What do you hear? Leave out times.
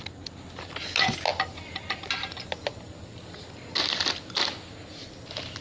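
Plastic bag crinkling as it is handled close to the microphone, in several short, sharp rustles with smaller ticks between.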